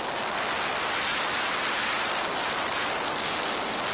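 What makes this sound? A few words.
wind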